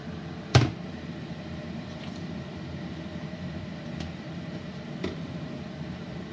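Burner flame turned up high under a pot of crawfish boil, giving a steady low hum. One sharp knock comes about half a second in, and a few faint ticks follow later.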